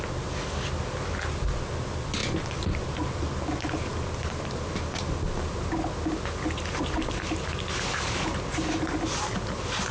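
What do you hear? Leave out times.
A cat crunching dry kibble from a glass bowl.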